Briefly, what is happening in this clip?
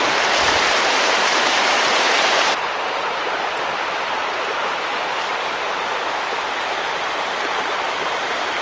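River water rushing over shallow riffles and through a logjam, a steady loud rush.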